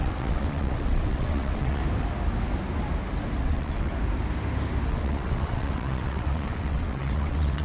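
Outdoor street ambience: a steady low rumble, typical of background road traffic, with a few faint clicks near the end.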